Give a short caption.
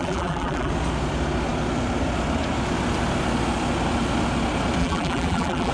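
Bobcat compact track loader's diesel engine running steadily.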